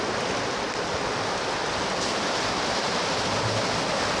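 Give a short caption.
Steady wash of sea surf on a rocky shore, its loudness and tone changing abruptly a few times.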